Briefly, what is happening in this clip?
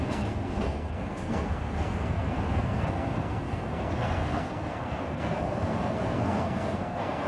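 Carmelit underground funicular car pulling out of the station and running away down the sloping tunnel: a steady rumble of wheels on rail.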